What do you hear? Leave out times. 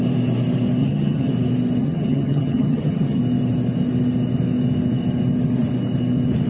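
Jet airliner engines heard from inside the cabin at takeoff power.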